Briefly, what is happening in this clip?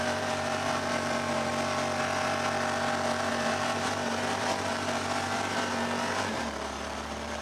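Honda Pioneer 1000 side-by-side on snow tracks, its parallel-twin engine running steadily under way, heard from inside the cab.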